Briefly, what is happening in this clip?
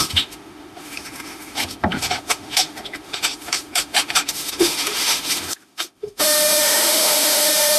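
Scattered clinks and taps of a paint tin and plastic cup being handled while paint is mixed.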